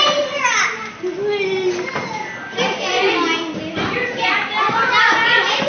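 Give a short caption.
Children playing in an indoor play structure, their high voices shouting and squealing without a break.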